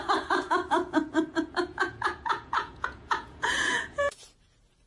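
A person laughing hard and high-pitched, in a rapid run of short 'ha' bursts at about four to five a second. It ends in a breathy gasp and cuts off suddenly about four seconds in.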